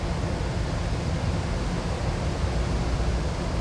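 Steady rushing noise with a low rumble from a distant freight train of autorack cars rolling past.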